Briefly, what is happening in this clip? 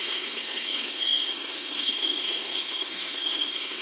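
Power drill boring into a vehicle's sheet-metal front fender, running at a steady high whine.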